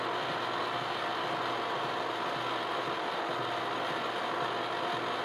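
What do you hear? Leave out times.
Lucas 441B-48 horizontal boring mill's 8-inch face mill cutting across an angle plate: a light finishing pass, 5 thou deep at a slowed feed for a smoother finish.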